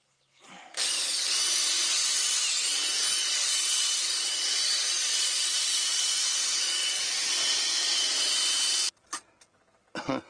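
Small handheld power drill spinning up and boring into a weathered wooden post, running steadily with a high whine for about eight seconds, then cutting off suddenly. A couple of short knocks follow near the end.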